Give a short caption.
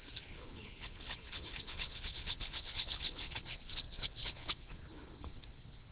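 Steady high-pitched drone of forest insects.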